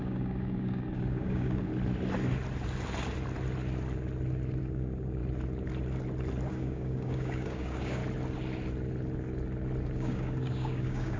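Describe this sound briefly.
Small motorboat engine running steadily on a river, a constant low hum.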